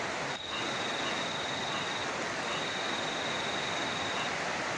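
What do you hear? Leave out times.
Heavy rain and a rushing river: a steady, dense hiss of water, with a high thin trill that keeps starting and stopping over it.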